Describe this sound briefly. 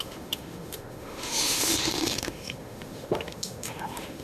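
Slurping spicy jjamppong broth from a large spoon.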